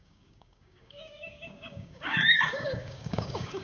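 Pony neighing about a second in, then a loud cry, then its hooves thudding on the arena's sand as it runs.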